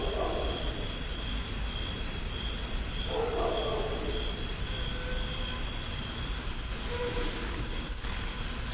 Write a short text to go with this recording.
Insects, Binaural recordings, Sony PCM D100+ Soundman OKM II